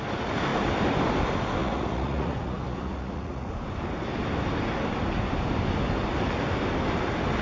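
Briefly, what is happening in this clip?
Wind rushing over the microphone: a steady hiss that swells and eases in gusts several times.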